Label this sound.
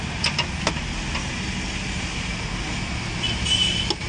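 vehicle engine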